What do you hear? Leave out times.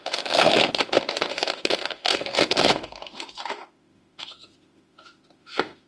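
Foil-lined wrapper of a Yu-Gi-Oh booster pack being torn open and crinkled in the hands, in three long crackling stretches.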